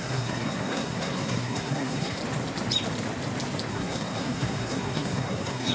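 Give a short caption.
Steady rain pattering on a corrugated tin roof.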